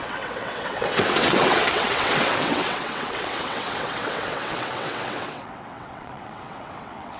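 Small waves lapping and washing against a rocky shoreline, swelling loudest about one and a half seconds in. The wash falls to a quieter hiss about five and a half seconds in.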